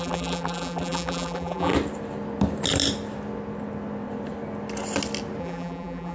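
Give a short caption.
A few light clicks and taps of small watch parts and tools handled on a tabletop.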